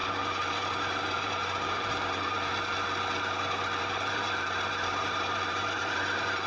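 Brother CS5055PRW sewing machine running steadily at full speed, spinning the bobbin winder to wind thread onto a bobbin: an even motor whine over a low hum.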